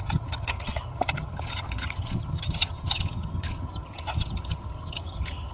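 Small pearls clicking against one another in the hand as fingers work them out of a freshwater mussel's flesh: quick, irregular clicks, several a second.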